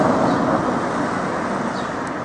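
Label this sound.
vehicle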